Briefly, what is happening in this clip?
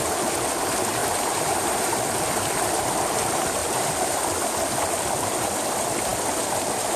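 Water rushing steadily down a concrete farm irrigation channel and tumbling white over rocks, with a waterfall-like sound.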